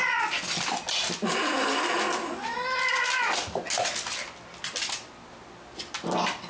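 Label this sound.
cat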